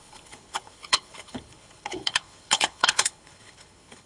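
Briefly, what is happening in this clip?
Irregular light metallic clicks and taps as a screwdriver tip and a magnet work against the inside of a Renault 4's Ducellier distributor, pushing a small retaining clip off its pin.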